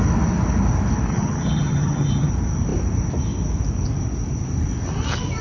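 Outdoor ambience: a steady high-pitched insect drone over a low background rumble, with a brief faint pitched call and a few clicks near the end.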